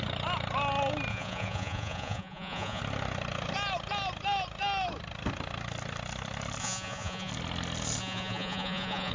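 Tractor engine running steadily at idle. A few short, high, bending calls are heard about half a second in, and four quick ones around three and a half to four and a half seconds in.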